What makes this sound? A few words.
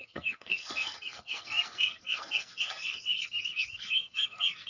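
duckling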